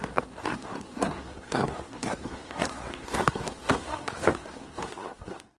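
Footsteps on a dry, leaf-strewn dirt forest track, walking at a steady pace of about two steps a second, cutting off suddenly near the end.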